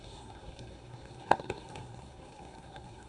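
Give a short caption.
Tomato sauce sizzling faintly in a cooking pan.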